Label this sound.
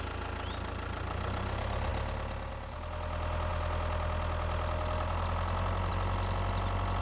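tractor engine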